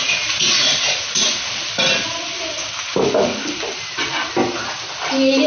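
Metal spatula scraping and knocking around an iron kadai, six or so irregular strokes, while masala sizzles in hot oil.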